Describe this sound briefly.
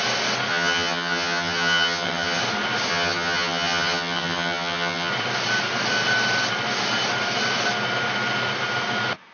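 Belt grinder running with a forged steel axe head pressed against the belt, a steady grinding whir.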